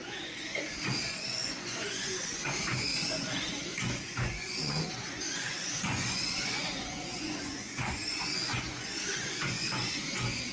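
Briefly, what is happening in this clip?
Small radio-controlled stock cars racing.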